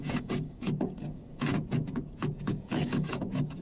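Irregular plastic clicks, taps and rubbing as a printer's ink pump and capping-station assembly is slid by hand back into the chassis, with sharper clicks about one and a half seconds in and again near three seconds.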